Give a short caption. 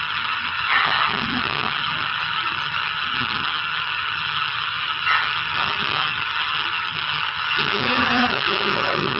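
Steady hiss with faint, muffled voices and sounds underneath, like several recordings playing over one another at once. A few brief louder blips stand out.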